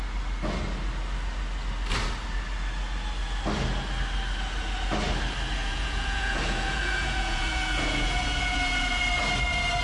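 Slovenian Railways class 312/317 Siemens Desiro diesel multiple unit arriving at a platform and slowing, with a steady rumble and a knock about every second and a half. From about five and a half seconds in, a whine of several tones falls steadily in pitch as the train loses speed.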